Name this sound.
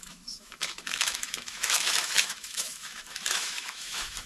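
rustling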